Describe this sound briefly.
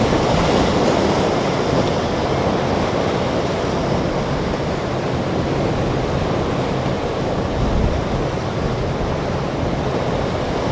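Surf and breaking waves rushing continuously, with wind buffeting the microphone.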